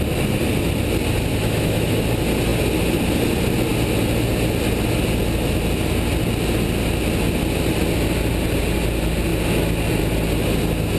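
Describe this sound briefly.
Piston engine and propeller of a light single-engine plane heard from inside the cockpit in flight: a loud, steady drone with rushing air noise.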